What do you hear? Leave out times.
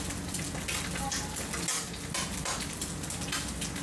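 An egg frying in a skillet: a steady sizzle broken by frequent sharp, irregular pops and crackles.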